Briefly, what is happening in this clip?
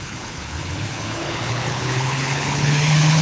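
A motor vehicle's engine running nearby.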